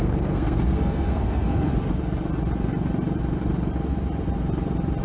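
A helicopter running, a loud, steady drone of rotor and engine as heard from on board the aircraft.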